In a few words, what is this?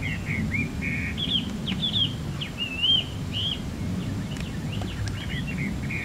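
knocking, birds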